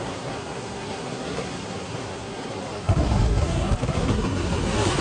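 Wind and rushing, choppy water around a sailboat under sail in a strong breeze. About three seconds in, wind buffeting the microphone takes over, louder and deeper.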